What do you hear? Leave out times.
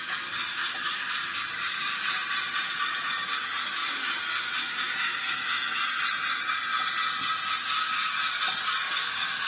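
OO gauge model diesel shunter running along the track with a train of wagons.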